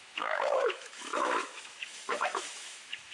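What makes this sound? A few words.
leopard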